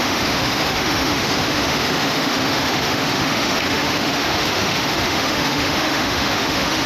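Steady rushing of muddy floodwater pouring across a paved street, mixed with heavy rain.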